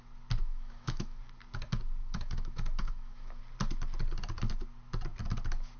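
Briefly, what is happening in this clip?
Typing on a computer keyboard: quick, irregular runs of keystrokes entering a command.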